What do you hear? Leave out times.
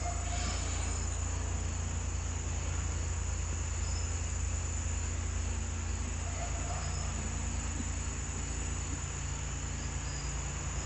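Steady high-pitched chorus of chirping insects, with a few faint knocks and rustles over it.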